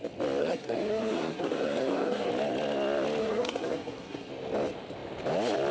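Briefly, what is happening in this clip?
Motocross dirt bike engine, close up from the rider's helmet, revving hard and falling away again and again as the throttle is opened and shut over the jumps and turns of a dirt track.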